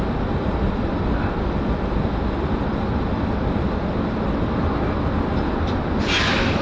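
Steady low rumble of a city transit bus heard from inside the passenger cabin while riding. A brief hiss comes in about five and a half seconds in.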